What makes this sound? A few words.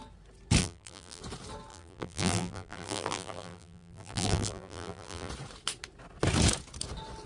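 bag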